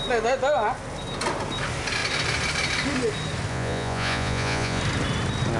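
Steady din of street traffic together with the rumble of a gas-fired wok stove at a street-food stall, with a brief voice in the first second.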